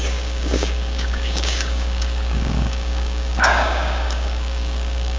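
Eating sounds from a man eating jjajang noodles with a fork: a few faint clicks and a short, louder mouth noise about three and a half seconds in, over a steady low electrical hum.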